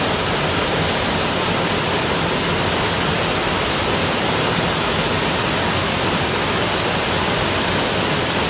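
Water pouring over a small weir and down its central chute into the pool below: a steady rushing that holds even throughout.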